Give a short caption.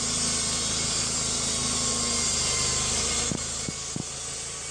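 Wood-Mizer LT35 portable band sawmill running, its engine-driven band blade sawing lengthwise through a log. The engine sound is steady.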